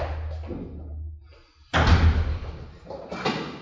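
A loud, sudden thump about two seconds in, followed by a second one about a second and a half later, each with a short ringing tail in a large room.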